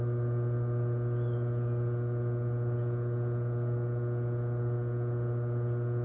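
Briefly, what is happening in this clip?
Electric potter's wheel motor running at a constant speed with a steady rumbling hum while clay is thrown on the spinning wheel head.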